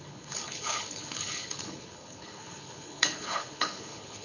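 Parotta frying in oil in a nonstick pan with a faint, steady sizzle. A few short scrapes and taps of wooden spatulas against the bread and pan come through, the loudest a little past three seconds in.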